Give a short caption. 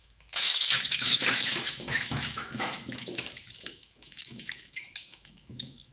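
Scissors snipping into a squishy water-bead stress toy, with small squishing and crackling sounds and sharp snips.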